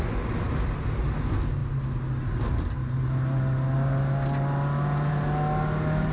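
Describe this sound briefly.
Mazda MX-5 race car's four-cylinder engine heard from inside the cabin under racing load, its pitch climbing through the revs and dropping sharply at each gear change.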